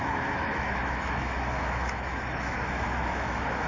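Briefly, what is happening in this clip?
A motor vehicle engine running with a steady rumbling noise.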